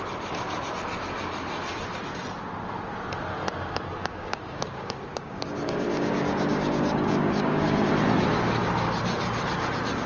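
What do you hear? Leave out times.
Charred grilled buffalo skin being scraped clean against a wooden stump, a continuous rasping rub.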